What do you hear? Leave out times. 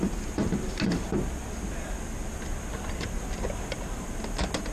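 A few short knocks and clicks of cable connectors and a small box being handled at the back of a lighting console.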